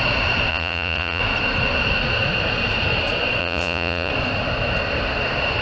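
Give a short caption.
F-15 fighter jet engines running at ground idle, a steady high-pitched whine over a low rumble.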